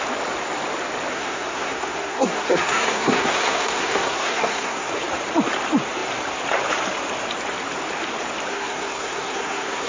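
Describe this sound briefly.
Shallow, fast-flowing river, running high after heavy rain, rushing steadily over rocks, with a few short sharp splashes and knocks on top.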